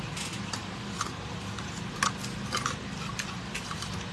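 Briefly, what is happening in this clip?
Spoons and fingers clinking against ceramic bowls and plates while eating: scattered light clicks and taps.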